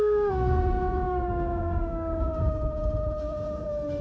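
A wolf howling: one long howl that begins abruptly and sinks slowly in pitch, over a low rumble.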